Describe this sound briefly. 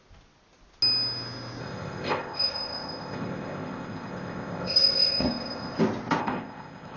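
Built-in electric oven running with a steady low hum, its control panel giving short high beeps several times, while a metal baking tray clunks and scrapes against the oven rack and door.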